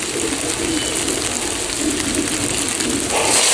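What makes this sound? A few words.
turkey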